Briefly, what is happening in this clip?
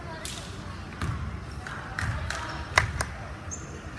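Basketball bounced several times on a hardwood gym floor, sharp knocks ringing in a large hall, over a steady murmur of spectators.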